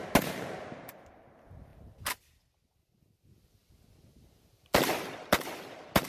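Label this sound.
shotgun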